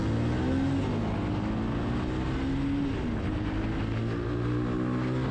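A 250 cc motorcycle accelerating hard from a standing start in a drag race. The engine note climbs and drops back with each upshift, several times.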